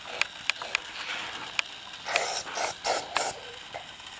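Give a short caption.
Small sharp clicks.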